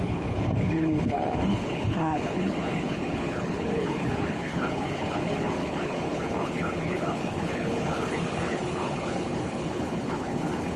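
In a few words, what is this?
voice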